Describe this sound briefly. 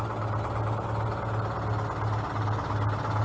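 Diesel engine of a semi truck idling with a steady low hum.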